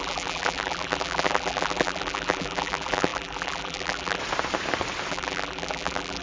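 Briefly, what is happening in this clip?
Steady rain falling, with many sharp taps of individual drops landing close by.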